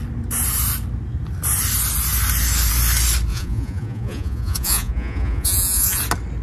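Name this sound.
spray can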